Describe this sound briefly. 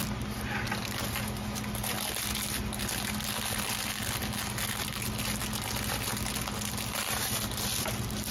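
Plastic packaging of a rolled diamond painting kit crinkling and rustling as it is handled and unwrapped by hand, over a low steady hum.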